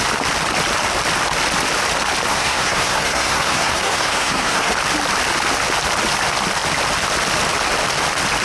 Śródmieście Północne, Warszawa - Fontanna Kinoteka
8b Fontanna Kinoteka w Palac Kultury i Nauki, Plac Defilad, Warszawa